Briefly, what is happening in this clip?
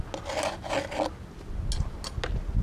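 Hand work of measuring and marking a layout.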